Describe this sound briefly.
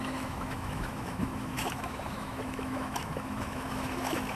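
Wind on the microphone and small waves lapping at a lakeshore wall, with a faint steady drone.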